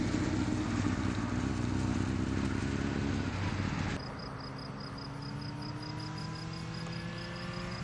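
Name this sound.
motorcycle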